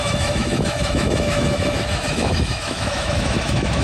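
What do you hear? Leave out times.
Heavy machinery running with a steady whine, under irregular metallic clanks and knocks from a chained Allis-Chalmers HD6 crawler dozer and its steel tracks.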